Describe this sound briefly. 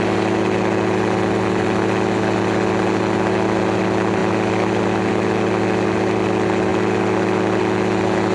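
Gyroplane's engine and propeller running steadily at constant power in flight, heard from a camera mounted on the aircraft, under an even rush of air noise.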